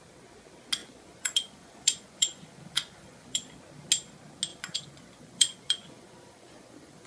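A small spoon clinking against a miniature clay pot as it scrapes the last of the pie filling out: about a dozen sharp clinks, irregularly spaced, over about five seconds.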